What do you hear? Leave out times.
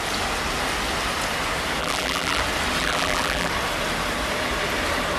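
Steady rainfall.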